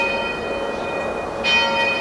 Bells of Sv. Jakub on a Saturday 6 pm
Praha-Praha, Czech Republic